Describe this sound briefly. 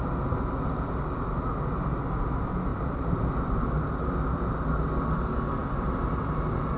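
Steady low rumble and wind buffeting the microphone on an open ship's deck at sea, with a faint steady hum underneath.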